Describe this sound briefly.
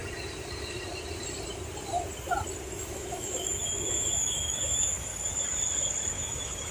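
Steady rush of water pouring over a dam's overflow weir.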